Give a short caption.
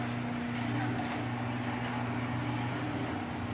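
Electric garage door opener running as a sectional garage door rolls up.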